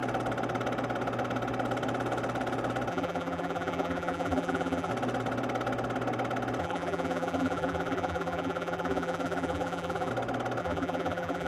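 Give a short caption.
Home-movie film projector running: a steady mechanical whir and hum that does not change.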